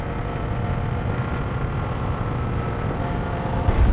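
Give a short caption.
Car driving on the road.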